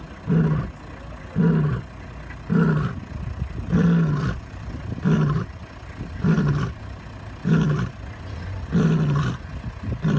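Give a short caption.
Lioness roaring.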